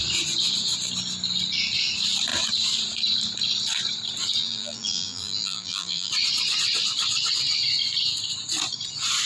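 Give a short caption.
Knife blade slitting and scraping through plastic packing tape on a cardboard box in short irregular strokes.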